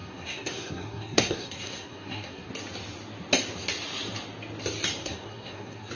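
A metal spoon clinking and scraping against a stainless steel bowl while stirring a dry puffed-rice bhel mixture. Two clinks stand out as the loudest, about a second in and nearly three and a half seconds in, among several lighter ones.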